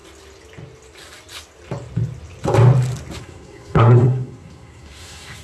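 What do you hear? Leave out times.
Kitchen knife chopping taro corm on a wooden chopping board.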